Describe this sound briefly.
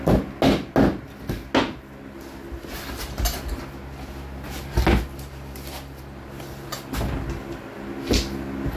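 Hammer knocking flooring planks into place: sharp knocks in quick runs of four to six, with single knocks and pauses between, over a steady low hum.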